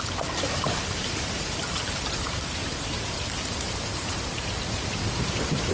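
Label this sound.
rain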